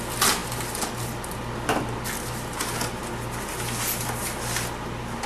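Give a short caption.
A mail package being opened by hand: scattered crinkles, clicks and rustles of cardboard and plastic packaging, with sharper snaps now and then.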